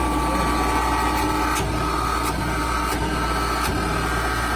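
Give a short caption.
Duplicating lathe running as its cutter shaves a spinning wooden baseball bat blank.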